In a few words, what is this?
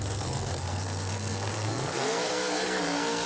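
truck engine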